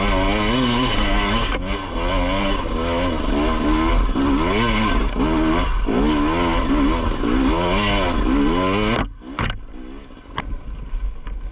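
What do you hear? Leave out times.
2016 KTM EXC 250 two-stroke enduro engine being ridden, revving up and falling back over and over.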